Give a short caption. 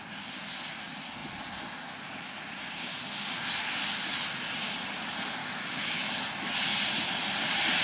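John Deere 6250R tractor working under load, pulling a Case IH LB436 HD large square baler through straw.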